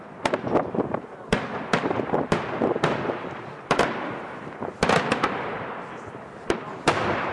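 Daytime aerial fireworks shells bursting overhead: a rapid, irregular series of loud bangs, some in quick clusters, each trailing off in a rolling echo.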